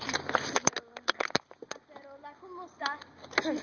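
Several short, sharp clicks and knocks in the first two seconds, then quiet talking in the background.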